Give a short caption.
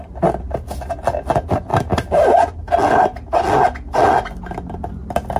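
Hands rubbing and squeezing filled latex balloons.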